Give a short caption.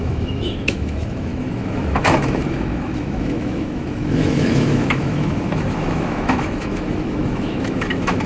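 Steel motorcycle front-fork tubes and parts clinking and knocking against a metal drip tray as they are handled and washed.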